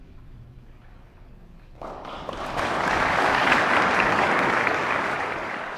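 Audience applause after a choral piece: after a short hush it starts about one and a half seconds in, swells, and fades away near the end.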